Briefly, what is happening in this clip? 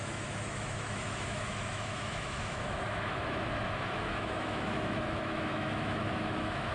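Slasher with a large circular Kodiak saw blade and the log loader's diesel engine running steadily while logs are cut and lifted away.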